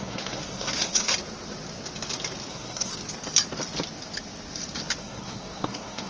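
Scattered light clicks and rubbing over a steady hiss: handling noise of a hand-held phone camera.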